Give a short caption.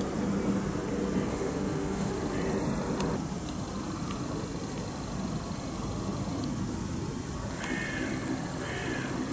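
Crickets chirping steadily in a high, continuous band, with a low background rumble beneath.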